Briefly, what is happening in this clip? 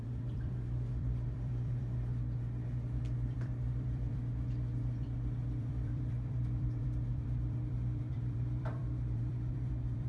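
Steady low hum, constant in level throughout.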